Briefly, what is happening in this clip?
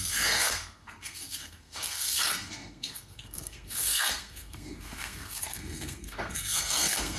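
Freshly sharpened kitchen knife slicing thin strips off a sheet of paper, a paper-cutting test of the restored edge.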